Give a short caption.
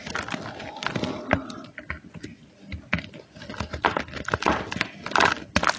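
Blocks of gym chalk crushed and crumbled by hand.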